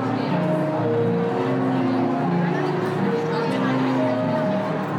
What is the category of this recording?
Soundscapes > Indoors